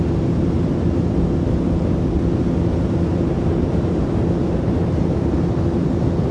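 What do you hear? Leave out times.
Steady motorboat engine drone with a constant low hum, mixed with wind rushing over the microphone and water wash.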